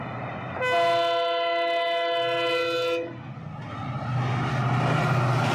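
Locomotive horn sounding one long, steady multi-tone blast of about two and a half seconds. After it, a passing passenger train's running noise swells to a loud, steady rumble over the rails.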